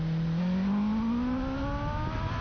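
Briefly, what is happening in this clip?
BMW S1000RR's inline-four engine coasting with its note slowly dropping.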